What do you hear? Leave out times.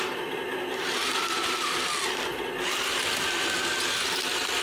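Small electric drive motors and gearboxes of a 1/35-scale Q-version ZTZ-99A remote-control toy tank whining as it drives. The whine starts and stops several times, rising in pitch as the tracks speed up and falling as they slow.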